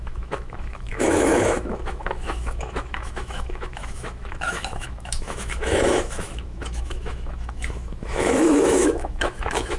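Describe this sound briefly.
Close-miked eating of noodle soup: several loud slurps of noodles and broth, with wet chewing and small mouth clicks between them.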